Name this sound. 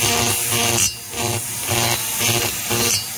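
rotary tool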